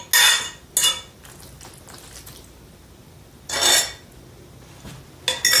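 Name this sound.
cutlery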